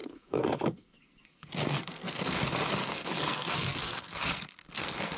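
Handling noise: a couple of short knocks, then a long stretch of rustling and crinkling, as of plastic packaging or a bag being rummaged through.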